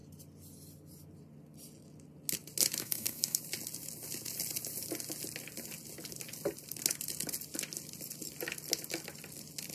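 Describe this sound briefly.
Hands crushing and crumbling blocks of reformed gym chalk into loose powder, a dry crackly crunching.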